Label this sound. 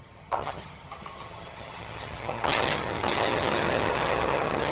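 diesel locomotive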